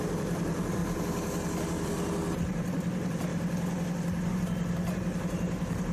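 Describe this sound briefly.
Sailboat's engine running steadily as the boat motors under way, a continuous low pulsing drone.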